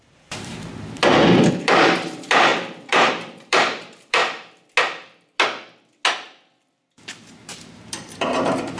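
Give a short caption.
Hammer blows on rusted steel channel iron of a dump truck box, knocking out rust: irregular strikes.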